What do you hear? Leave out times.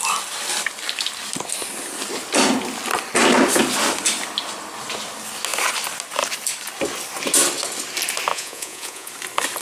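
Newborn Tibetan terrier puppies grunting and snuffling as they squirm together, with scattered small clicks and rustles.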